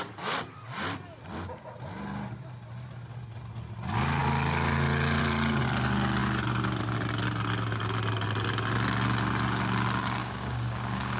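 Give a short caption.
Monster truck engine at full throttle.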